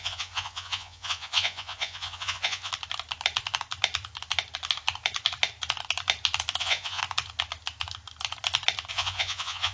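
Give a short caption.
Rapid, continuous typing on a Feker Machinic 02 mechanical keyboard with Gateron Milky Yellow Pro linear switches and POM keycaps. The board is modded with PE foam and tape, and its stabilisers are lubed with Super Lube.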